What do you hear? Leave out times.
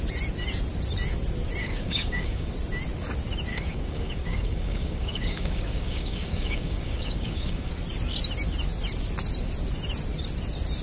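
Open-air ambience: birds chirping and calling here and there over a steady high-pitched drone and a low rumble.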